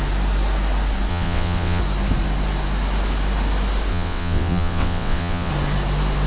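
Steady low rumble and hum of outdoor ambient noise, with a faint click about four and a half seconds in.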